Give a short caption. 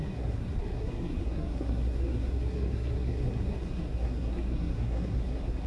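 Cabin noise of an Embraer 190's two turbofan engines and airflow on final approach, a steady low rumble.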